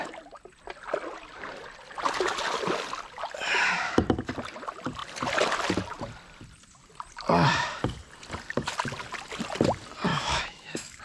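Hooked largemouth bass thrashing at the surface beside a kayak, throwing up water in repeated bursts of splashing.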